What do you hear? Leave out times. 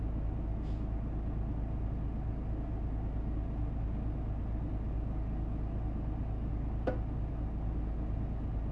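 Isuzu Erga Mio (KK-LR233J1) city bus running with a steady low diesel rumble.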